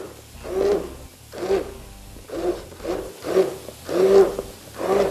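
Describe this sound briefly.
Electric hand blender puréeing hot tomato pizza sauce in a pot.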